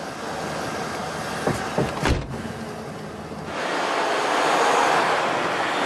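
A car door is shut with a solid thud about two seconds in, after a couple of lighter clicks. Under it runs a steady hum, which gives way to a louder, even noise after about four seconds.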